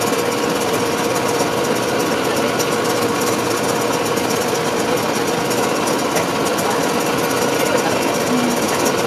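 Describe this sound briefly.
Onboard machinery of a stationary Kōchi tram running: a steady mechanical hum with a fast, even rattle. There is no wheel-on-rail noise.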